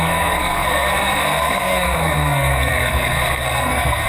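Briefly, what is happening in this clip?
Race car engine heard from inside the cockpit, its revs climbing and dropping again and again as it is driven hard through the gears, over a constant low rumble and road noise.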